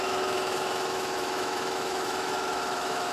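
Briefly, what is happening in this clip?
Two-cylinder belt-drive air compressor, freshly rebuilt with all new parts, running steadily as it pumps the tank back up after some of the air was let out.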